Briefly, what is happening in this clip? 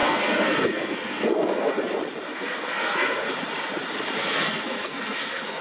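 Twin turbofan engines of a landing Embraer E-Jet, a steady rushing jet noise that grows louder as the airliner passes low and flares over the runway.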